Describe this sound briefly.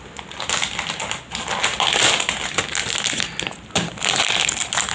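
Plastic wrapper of a Choki Choki chocolate snack pack crinkling as it is handled.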